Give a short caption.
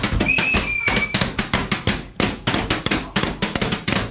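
Fast run of sharp knocks and clicks played as percussion on empty glass bottles.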